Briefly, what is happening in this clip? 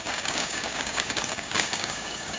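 Dry cereal (a Lucky Charms and Cinnamon Toast Crunch mix) pouring from a plastic bag liner into a glass bowl.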